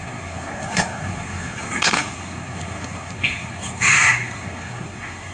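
Metal parts of a hand sewing machine being handled as its needle plate and slide plate are opened: two sharp clicks a little over half a second in and about a second apart, then a short harsh rasp about three and a half seconds in.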